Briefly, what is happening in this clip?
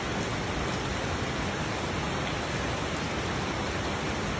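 Steady rain falling on broad leaves and a muddy garden path, an even hiss of drops throughout.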